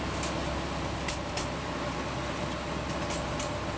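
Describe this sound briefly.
Open ride-on train carrying passengers in motion: a steady engine drone and rolling rumble with a held whine, and scattered light rattles and ticks.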